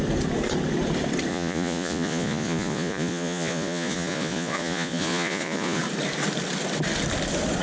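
Steady outdoor background hiss with scattered light footsteps and small knocks on pavement.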